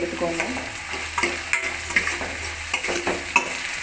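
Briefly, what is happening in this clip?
Chopped onions, garlic and ridge gourd sautéing in hot oil in a stainless steel pan as they are stirred: a steady sizzle with repeated scraping ticks of the utensil against the pan.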